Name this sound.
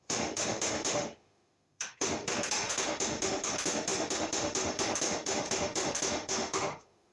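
hammer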